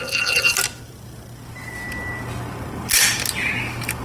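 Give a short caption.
Sharp metallic clicks and clacks of a handmade Hotchkiss-style .22 LR bolt action worked by hand, the trigger snapping as it is dry-fired to feed rounds from the magazine one at a time.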